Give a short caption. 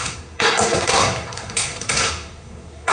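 A few knocks and handling sounds of wood on the table.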